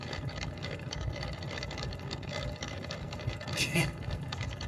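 Steady low hum of an idling engine heard from inside a truck cab, with a brief noise about four seconds in.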